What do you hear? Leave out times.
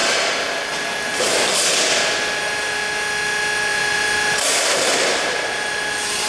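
A long painted sheet-metal panel being slid and pushed into position on a long folder's bed.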